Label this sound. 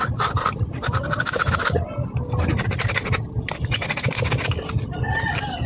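fish cleaning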